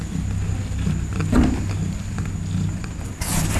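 Mother cat purring low and steady while her newborn kitten sleeps against her. There is a sharp tap about one and a half seconds in and a brief rustle near the end.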